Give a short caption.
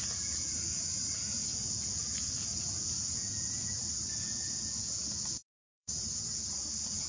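Steady high-pitched drone of an insect chorus.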